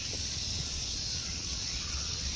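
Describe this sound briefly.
Steady high-pitched chorus of summer insects, with scattered short bird calls.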